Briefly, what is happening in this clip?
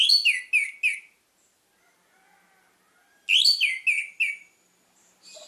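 Orange-headed thrush singing.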